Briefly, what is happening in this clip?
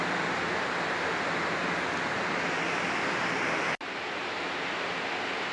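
Steady, even hiss of indoor room noise.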